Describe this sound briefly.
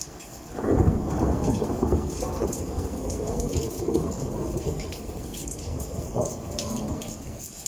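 Thunder over steady rain.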